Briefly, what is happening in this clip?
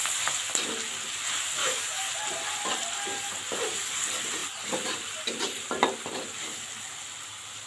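Spice paste sizzling in hot oil in a steel wok, stirred with a metal spatula that scrapes and knocks against the pan.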